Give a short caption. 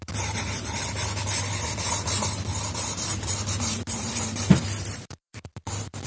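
Pencil writing on a paper worksheet.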